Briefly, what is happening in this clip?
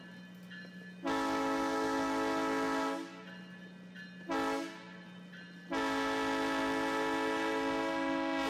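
Train horn on a one-third-scale park railroad locomotive, sounding four blasts in a long, long, short, long pattern, the standard grade-crossing signal. A steady low hum runs between the blasts.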